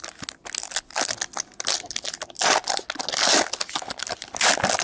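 Foil wrapper of a trading-card pack being torn open and crinkled by hand: an irregular run of sharp crackles and rips, loudest in a few bursts in the second half.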